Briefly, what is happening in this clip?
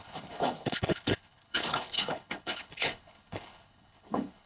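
Irregular knocks, clatters and rustles of tools and cables being handled on a metal workbench.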